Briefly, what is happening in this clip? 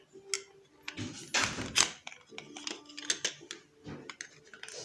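Plastic Lego bricks and plates clicking and knocking together as they are handled and pressed into place, in an irregular run of sharp clicks.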